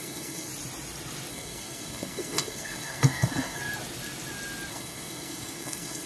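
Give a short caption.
Ensabi mustard greens cooking in a wok in their own juices.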